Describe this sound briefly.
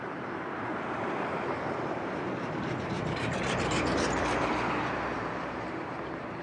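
A coach bus driving past close by on a snow-covered road.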